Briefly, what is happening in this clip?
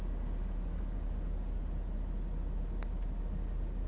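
Steady low rumble of a semi-truck's engine and road noise, heard from inside the cab while driving.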